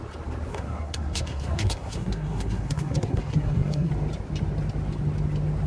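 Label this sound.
outboard motor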